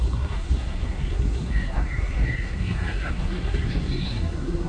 otterlo, houtkampweg, kröller-müller museum, in the park
international soundmap : social ambiences/ listen to the people in & outdoor topographic field recordings